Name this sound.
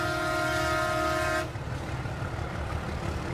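train horn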